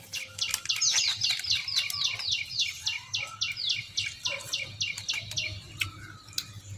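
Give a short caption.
Farmyard birds.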